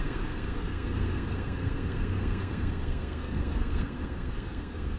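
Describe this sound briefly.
BMW F750 GS parallel-twin engine running steadily under way on a gravel road.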